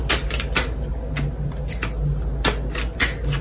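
Scattered light clicks and taps of cards being handled on a table, irregular and a few each second.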